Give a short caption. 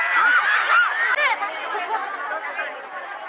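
A crowd of spectators, mostly women, shouting, calling out and screaming all at once, many voices overlapping.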